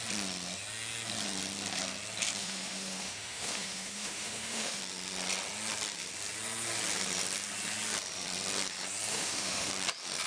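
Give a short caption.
Cordless electric string trimmer running, its motor whining steadily with the pitch sagging briefly now and then under load, and the nylon line hissing and ticking as it cuts through grass.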